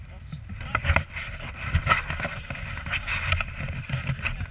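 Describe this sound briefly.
Wind rushing and buffeting over an action camera's microphone on a tandem paraglider in flight, with a person's voice heard over it at times.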